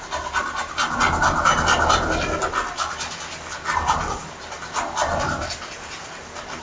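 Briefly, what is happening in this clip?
Teeth being brushed with a toothbrush.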